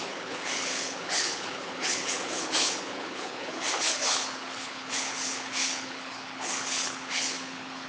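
Karate kata being performed: a run of short, irregular swishes, one with each strike and block, fading out about seven and a half seconds in. A faint steady hum lies underneath.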